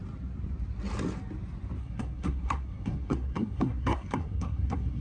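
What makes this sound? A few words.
scraping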